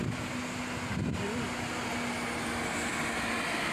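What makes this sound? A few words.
engine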